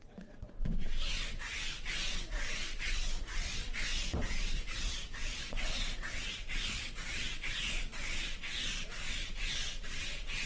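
Trading cards sliding against each other as they are flipped through one after another, a dry swish about three times a second. It starts with a soft knock about half a second in.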